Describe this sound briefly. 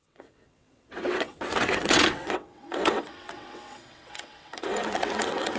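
VHS video recorder's tape mechanism.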